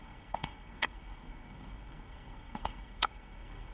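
Computer mouse clicking: four sharp clicks in two pairs, one pair about half a second in and the other near three seconds.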